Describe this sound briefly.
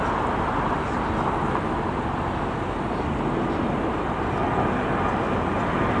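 Jet engine noise at an airport.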